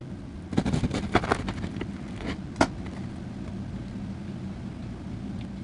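Crisp sourdough crust crackling and snapping as the loaf is split open by hand, a run of irregular crackles over about two seconds ending in one sharp snap. A steady low hum follows.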